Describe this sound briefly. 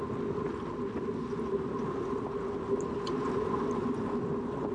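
Steady rumble of road and wind noise from a moving road bicycle in a race, with a constant hum and a few faint clicks.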